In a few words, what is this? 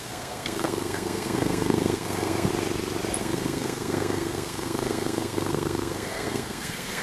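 cat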